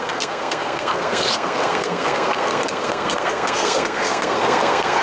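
Steady rush of a stream or waterfall, with scattered sharp clicks and smacks from close-up chewing and biting into fish.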